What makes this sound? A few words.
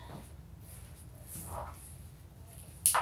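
handling noise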